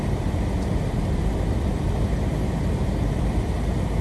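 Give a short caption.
Steady driving noise of a car heard from inside its cabin, a dense low rumble of tyres on a snowy road with strong wind against the car.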